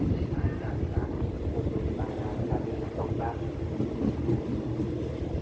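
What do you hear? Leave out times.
Thai railway passenger coaches rolling slowly past on the adjacent track: a steady low rumble of wheels on rail, with a steady hum underneath.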